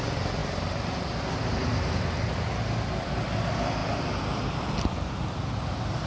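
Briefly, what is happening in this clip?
Outdoor ambience around macaques in the trees.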